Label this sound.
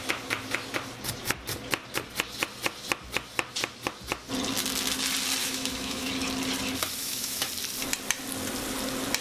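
chopping and frying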